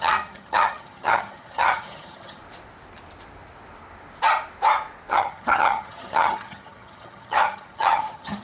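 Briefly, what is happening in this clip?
Small pinscher dogs barking in quick runs of sharp yaps, excited over food held out of reach.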